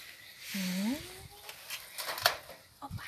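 Thin painted steel roofing sheets being handled and lifted, giving a few sharp metallic clicks, the loudest a little before two and a half seconds in. About half a second in, a short wordless voice sound glides upward in pitch.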